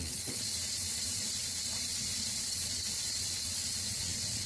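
Broccoli florets sizzling in hot olive oil in a heavy grill pan, a steady hiss with a run of small sharp ticks about three a second.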